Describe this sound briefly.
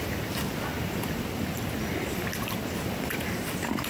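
A puppy biting and gnawing at a small lump on the ground: faint, scattered crunchy clicks at irregular intervals over a very quiet background.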